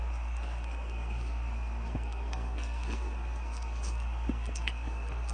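Steady low electrical hum with a faint high whine, and scattered soft clicks and smacks of a man chewing food close to the microphone.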